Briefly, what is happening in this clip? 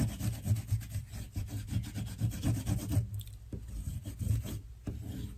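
Oil pastel pressed hard and rubbed back and forth on construction paper, coloring in an area.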